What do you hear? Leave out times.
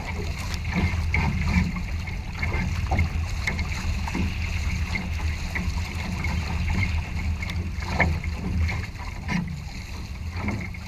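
Water rushing and splashing along the hull of a small sailing trimaran under way, with a steady low wind rumble on the microphone and irregular slaps of water and spray.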